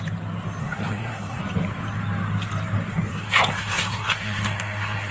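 Pond water sloshing and dripping as a wet fishing net is hauled up out of shallow water by hand, with a short run of louder splashes about three and a half seconds in.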